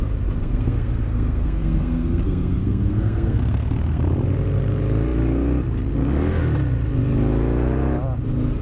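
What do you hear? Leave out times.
Husqvarna Nuda 900's parallel-twin engine running on a steep downhill ride through hairpins, its revs repeatedly rising and falling with brief breaks as the throttle is closed and opened or gears are changed.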